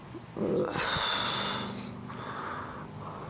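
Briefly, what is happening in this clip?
Breathing close to the microphone.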